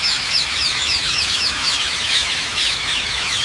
Garden of Remembrance, London Borough of Lewisham, London, UK - Thousand strong Ring-necked Parakeet Roost with Plane
The Hither Green Cemetery is under the flight path into Heathrow airport. There is hardly a break in the aircraft that pass overhead. The planes are loud but so are the Parakeets. The rain is inaudible in comparison.